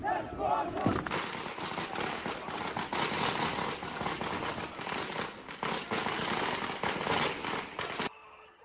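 Crowd of football supporters chanting and clapping, a dense noisy roar full of sharp cracks. Near the end it cuts off suddenly to faint, distant singing.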